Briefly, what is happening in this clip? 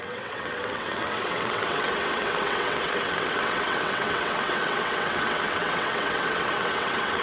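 A single click.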